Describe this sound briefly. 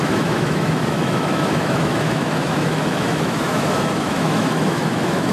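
Helicopter in flight, heard from inside the cabin: a steady, loud engine and rotor noise with a few faint steady whining tones above it.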